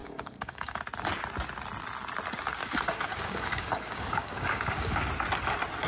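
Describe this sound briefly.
A felled tree going over: the wood cracks and splinters in sharp pops that come faster and louder.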